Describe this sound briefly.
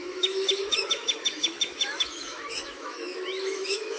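Woodland birds singing.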